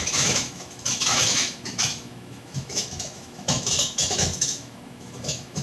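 Scratchy rustling in four short spells with brief pauses between.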